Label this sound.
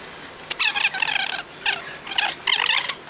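hand tool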